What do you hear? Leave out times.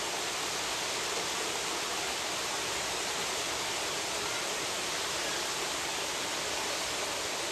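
Steady, even rush of turbulent water.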